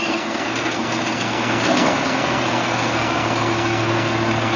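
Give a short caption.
Autocar Xpeditor automated side-loader garbage truck working a cart: a steady drone from the engine and hydraulics as the arm lifts and dumps the cart, with knocks as it shakes it out and sets it down.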